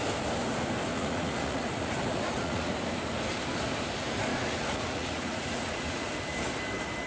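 A Sirietto tram approaching along its rails, heard within a steady rush of noise from a rain-wet street. A faint steady whine comes in near the end as it draws closer.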